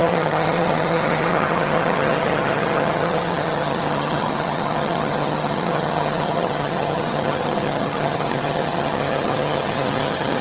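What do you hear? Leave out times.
Ventrac 4520 compact tractor running steadily with its Tough Cut mower deck working through cattails.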